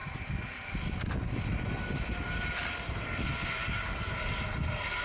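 Zipline trolley pulleys running along the steel cable, giving a steady whirring whine whose pitch sinks slightly toward the end, over wind buffeting the microphone. A short knock comes about a second in.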